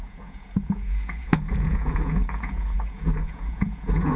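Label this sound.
sailboat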